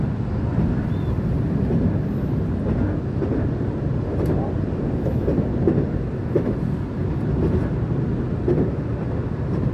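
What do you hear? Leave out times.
Inside an electric commuter train running at speed: a steady rumble of wheels on rail, with now and then a short click.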